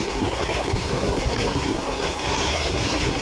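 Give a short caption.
Wind buffeting the microphone over the steady wash of small sea waves lapping against a rocky shore.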